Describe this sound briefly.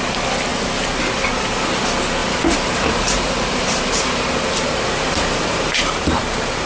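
Honeybees buzzing in a steady drone around opened hives, with a few sharp knocks and clicks as the wooden hive covers are lifted and set down.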